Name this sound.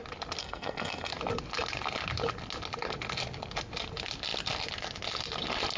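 plastic bag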